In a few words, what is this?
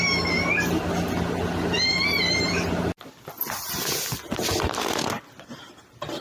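cat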